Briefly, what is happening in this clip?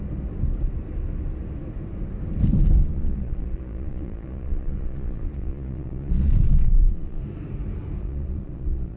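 Car driving on a paved road, heard from inside the cabin: a steady low rumble of engine and tyres. Several louder low thumps come through.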